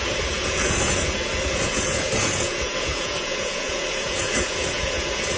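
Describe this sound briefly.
Electric hand mixer running steadily, its beaters whisking melted butter in a glass bowl.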